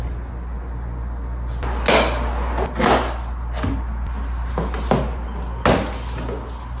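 Cardboard packaging of an iMac box being handled and pulled apart: several sharp scrapes and swishes of cardboard, loudest about two and three seconds in, over a steady low hum.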